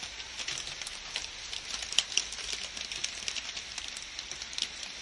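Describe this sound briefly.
Steady rain falling on garden shrubs, grass and leaves: an even hiss dotted with many small drop ticks.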